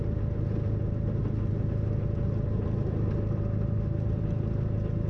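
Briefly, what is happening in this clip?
Snowplough vehicle's engine running steadily, a low hum with a steady whine above it, unchanging throughout.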